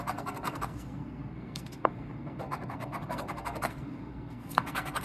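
A coin-shaped scratcher token scraping the coating off a scratch-off lottery ticket in rapid back-and-forth strokes, with a couple of sharper ticks.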